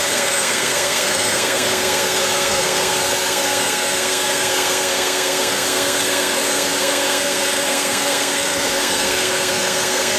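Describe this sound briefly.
Router spindle on a mostly 3D-printed CNC machine running steadily as its bit cuts a profile groove in MDF, with a vacuum nozzle drawing air beside the cut: a constant whine over a rushing hiss.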